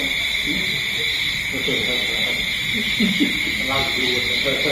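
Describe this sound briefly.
Insects trilling steadily in two high, unbroken tones, with faint voice-like calls coming and going beneath them.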